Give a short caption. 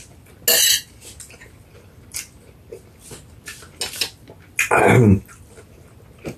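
A man eating a meal with his hands, chewing, with light clicks scattered through.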